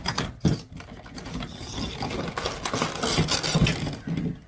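Cardboard handling: a few sharp clicks near the start, then scratchy rustling and scraping as a door of a cardboard advent calendar is opened and the item inside worked out.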